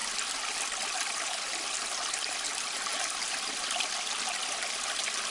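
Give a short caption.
Small pump-fed tabletop cascade fountain running: water spilling from spouts down stepped tiers into shallow pools, a steady trickling splash with small drips throughout.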